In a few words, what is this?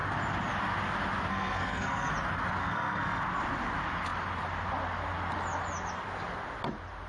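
chicken feeder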